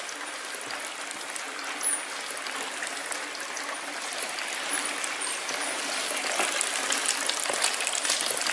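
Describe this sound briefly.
Theatre audience applauding softly: a dense patter of many hands clapping that grows slowly louder.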